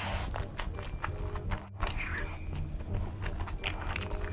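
Close-miked eating sounds: biting into and chewing spicy fried chicken lollipops, with many small sharp mouth clicks.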